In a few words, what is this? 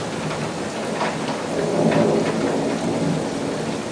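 thunderstorm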